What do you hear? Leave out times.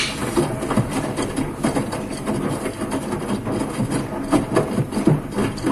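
Front-loading washing machine drum turning during a wash, wet laundry tumbling and slapping with water sloshing in irregular splashes.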